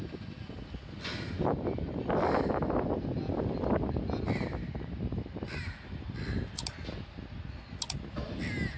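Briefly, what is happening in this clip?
Wind gusting against the microphone in uneven surges.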